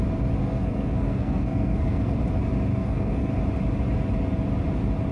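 Steady road and engine noise of a vehicle driving at highway speed: a heavy low rumble with a faint steady hum above it.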